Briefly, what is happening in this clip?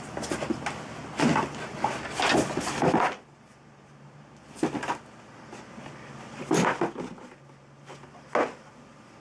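Two cats play-fighting.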